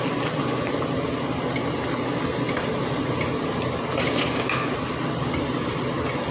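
Light clicks and leaf rustles as banana-leaf-wrapped rice parcels are set into a stainless steel steamer, over a low steady hum. The sharpest clicks come just after the start and about four and a half seconds in.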